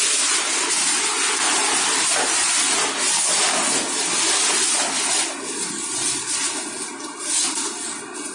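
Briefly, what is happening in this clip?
Handling noise from an aluminium tripod and its fabric carry bag: cloth rustling and sliding.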